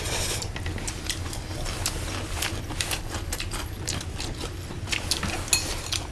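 Scattered light clicks and taps of utensils against dishes, irregular and close together, over a low steady hum.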